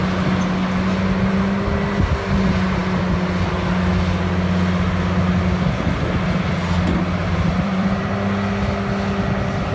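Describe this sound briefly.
Caterpillar 330BL excavator's Cat 3306 six-cylinder diesel running as the boom and arm are worked.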